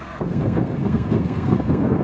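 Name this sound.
wind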